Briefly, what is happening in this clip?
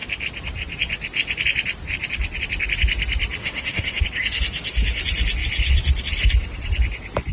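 Birds singing faintly.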